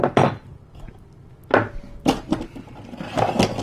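Metal tools and clamps being handled on a wooden workbench: a handful of separate clattering knocks.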